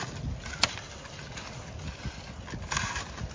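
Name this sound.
pruning shears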